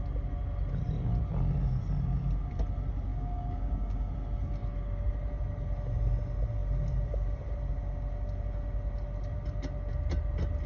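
Car engine idling at a standstill, a steady low rumble heard from inside the cabin of a 1977 Chevrolet Caprice, with a few faint ticks near the end.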